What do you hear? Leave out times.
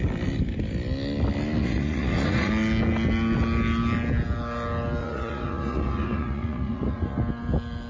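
Radio-controlled aerobatic plane's engine and propeller throttling up for takeoff over a steady low rumble.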